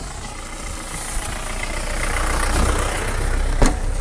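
Vehicle engine and road noise building over the first three seconds as a small pickup truck passes on a rough road. A single sharp thump comes near the end.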